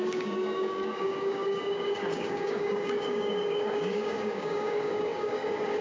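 Uijeongbu Light Rail's rubber-tyred VAL driverless train, heard from inside the front car, running with the whine of its electric traction motors rising slowly in pitch and levelling off as it gathers speed. A steady hum of running gear lies beneath, with a few light clicks.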